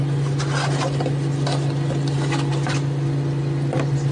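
Cardboard laptop packaging being handled: several light taps and clicks as box lids and trays are lifted and set down, over a steady low hum.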